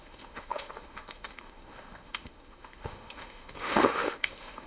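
Close-miked eating of wide flat noodles: soft chewing and small wet mouth clicks, then one loud slurp about four seconds in.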